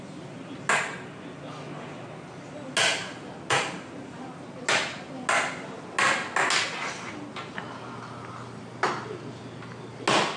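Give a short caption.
A plastic stacking toy banged down on a tabletop by a toddler.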